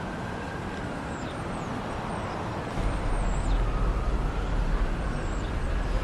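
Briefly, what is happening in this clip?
Hip-hop track intro.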